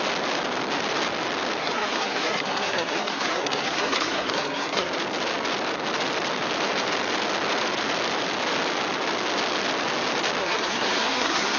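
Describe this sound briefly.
Motorcycle cruising at about 100 km/h, heard from the rider's position. A steady, loud rush of wind on the microphone is mixed with engine and road noise.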